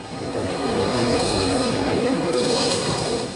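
Water from a hose flooding the surface of an outdoor ice rink, a steady rushing hiss over a constant machine hum; it grows louder about half a second in and cuts off just before the end.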